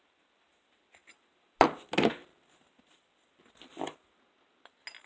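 Handling knocks and clinks of a machined metal block and an outside micrometer as the block is turned and refitted between the micrometer jaws: two louder knocks about one and a half seconds in, another a couple of seconds later, then light clicks.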